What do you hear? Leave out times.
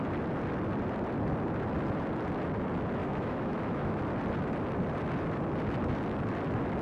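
Farm tractor's diesel engine running steadily under load as it tills a flooded paddy field, with wind noise on the microphone.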